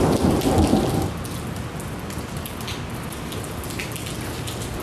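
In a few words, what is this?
thunderstorm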